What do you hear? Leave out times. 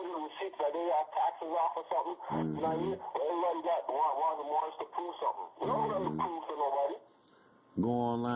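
Continuous talking heard through a thin, narrow-band line that sounds like a phone or radio.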